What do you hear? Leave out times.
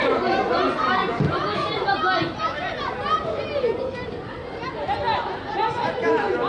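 Speech only: several voices chattering over one another without a break.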